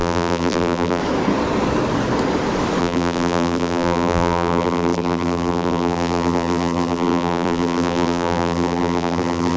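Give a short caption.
Steady rush of river water running through fast, broken current.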